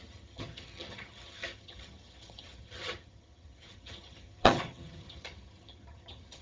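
A few scattered clicks and knocks at uneven intervals, with one louder, sharp knock about four and a half seconds in.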